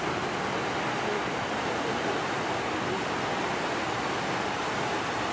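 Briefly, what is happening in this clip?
Steady rush of water falling down the stone walls of the 9/11 Memorial's reflecting pool into the basin below.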